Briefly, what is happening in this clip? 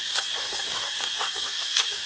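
Steady, high-pitched chirring of forest insects, with scattered small clicks and crackles of eating and of a cooked prawn's shell being peeled by hand.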